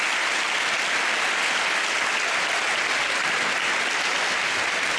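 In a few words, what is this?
applause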